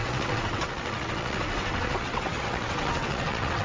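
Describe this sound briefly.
Hot oil sizzling steadily in a large wok as strips of pork deep-fry, over a steady low rumble.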